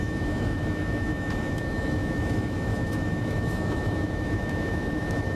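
Airplane engine and airflow noise heard inside the cabin during the climb after takeoff: a steady low rumble with a thin, steady high whine running through it.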